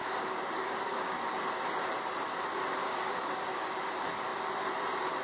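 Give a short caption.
Large bus diesel engine running steadily at idle close by.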